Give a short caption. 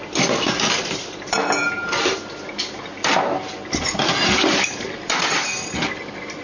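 Crockery and cutlery clinking and clattering in a stainless-steel kitchen sink as dirty mugs, knives and spoons are handled, in a long run of separate knocks and clinks.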